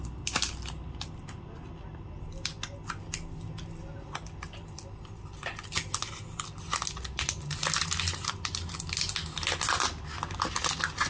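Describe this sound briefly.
Plastic candy-bar wrappers crinkling as they are handled, in short crackling spells with quieter stretches between.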